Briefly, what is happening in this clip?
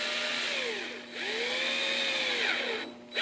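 DeWalt 20V cordless drill driving down worm-drive band clamps on a wooden mast. The motor whine rises and falls in pitch with each run.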